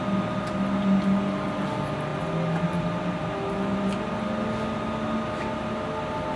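Steady room noise with a faint electrical hum and a few soft clicks.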